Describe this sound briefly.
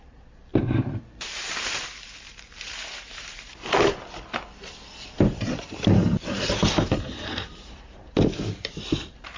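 Packaging and bags rustling and crinkling as shop items are taken out and handled, in bursts with short pauses. There are a few sharp knocks as things are set down on a wooden table.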